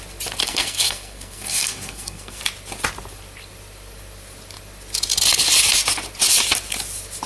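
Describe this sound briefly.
Sheets of paper rustling and crinkling in several bursts as a printed user manual and leaflets are handled, with light taps and clicks in between.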